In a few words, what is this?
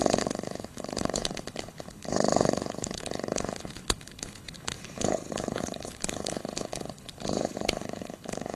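cat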